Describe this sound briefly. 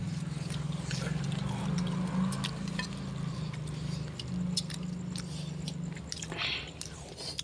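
People eating with their hands from banana leaves.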